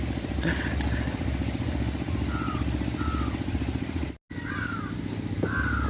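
A small engine running steadily with a fast, even pulse, with a few short high chirps over it.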